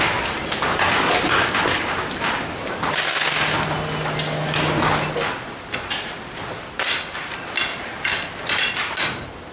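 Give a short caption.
Hands-on assembly of an aluminium-extrusion CNC frame: rustling of small plastic hardware bags, clinks of screws and metal parts, and knocks of parts set down on a wooden bench.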